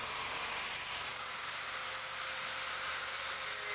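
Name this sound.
angle grinder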